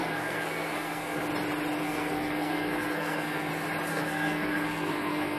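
Steady mechanical hum with a constant low tone inside a lift car, from the lift's machinery running.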